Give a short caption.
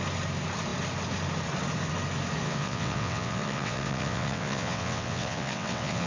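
Kubota DC70 rice combine harvester's diesel engine running steadily under load as it cuts and threshes rice.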